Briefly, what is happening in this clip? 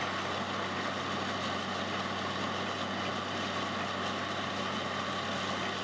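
Truck-mounted borewell drilling rig running steadily while drilling, its engine and machinery making a loud, even noise with no change in pitch or level.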